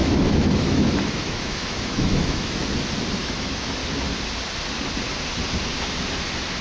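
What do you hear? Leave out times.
Heavy rain pouring steadily.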